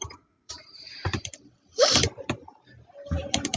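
Computer keyboard keystrokes and mouse clicks, scattered at first, then a quick run of keystrokes near the end.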